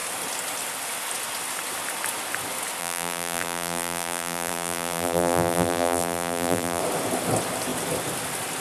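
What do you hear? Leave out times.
Steady rain falling through a thunderstorm, with rolling thunder coming in long swells that build and fade.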